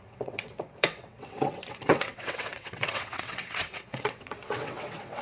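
A sheet of paper rustling and crinkling as it is handled and laid flat, with small irregular clicks and knocks.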